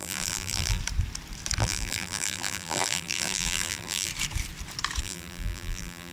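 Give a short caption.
Dry leaf litter and twigs crackling and rustling as a hand works a porcino mushroom loose from the forest floor.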